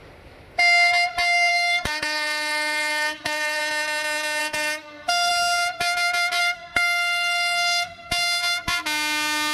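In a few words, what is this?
diesel locomotive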